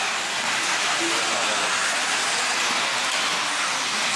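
A pack of electric 4wd RC buggies with 13.5-turn brushless motors racing on a clay track: a steady, high hissing whine of motors and tyres with no single car standing out.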